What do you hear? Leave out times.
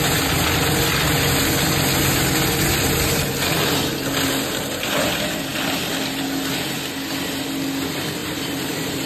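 Plastic scrap grinder running with a steady motor hum while its blades chop plastic scrap fed into the hopper, making a dense crackling clatter.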